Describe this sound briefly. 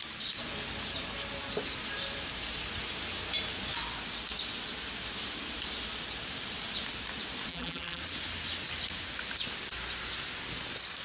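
Outdoor background noise.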